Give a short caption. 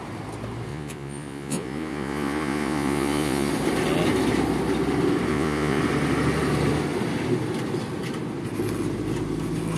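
Steel pry bar and tools clinking against the engine as it is levered up to make room for a new timing belt.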